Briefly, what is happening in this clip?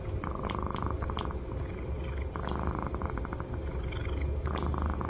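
Domestic cat purring steadily close up.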